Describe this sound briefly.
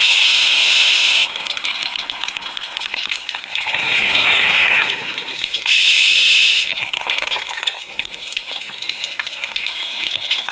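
Scuba regulator breathing recorded underwater.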